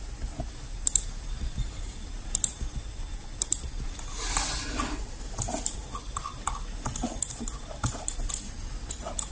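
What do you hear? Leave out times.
Computer mouse buttons and keyboard keys clicking during editing of a 3D model.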